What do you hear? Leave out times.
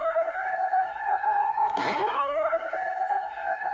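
Simplex 4903-9194 fire alarm speaker strobe sounding the whoop alert tone of a voice-evacuation sequence.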